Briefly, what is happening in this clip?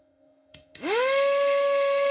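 Small high-speed drone DC motor spinning a plastic propeller off a supercapacitor, running with a steady high whine.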